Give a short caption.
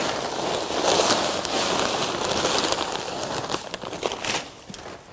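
Grit pouring from a sack into a wheelbarrow of soil and compost.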